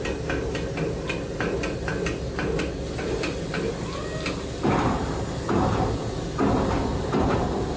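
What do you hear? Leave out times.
A hand-held impact tool chipping along the edge of a Takine granite slab: irregular sharp ticks of stone over a steady hum.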